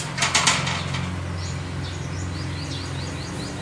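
A few brief scrapes and scuffles in the first second as a puppy wriggles on a tiled floor, then a bird chirping in a quick run of short high notes, over a steady low hum.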